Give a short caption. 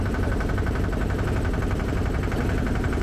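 Boat motor running steadily with an even, low engine drone.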